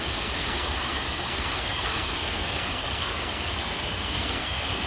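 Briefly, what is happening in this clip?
Outdoor ornamental fountain splashing: a steady rushing hiss of falling water with a low rumble underneath.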